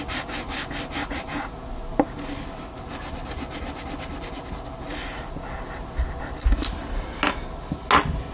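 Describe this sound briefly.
Wax crayon scribbling on paper as a letter is coloured in.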